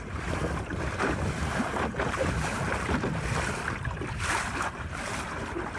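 Wind buffeting the microphone over the rush and slap of water along the wooden hull of a 12-foot Whitehall sailing skiff under way.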